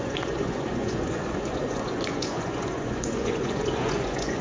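Water trickling and dripping from a cotton-wool cloud onto a model's base, fed by a small battery-powered water pump and aquarium hose: a steady soft splashing with scattered drips.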